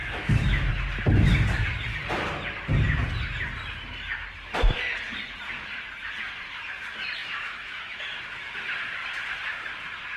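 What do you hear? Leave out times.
A crowd of chicks cheeping continuously, many small high peeps overlapping.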